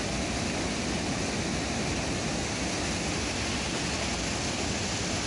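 Fast mountain river rushing over rocky rapids: a steady, even roar of white water.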